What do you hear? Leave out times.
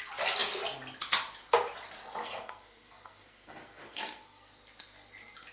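Bathwater splashing and trickling in irregular bursts as a plastic cup scoops water and pours it over a cat standing in a shallow tub.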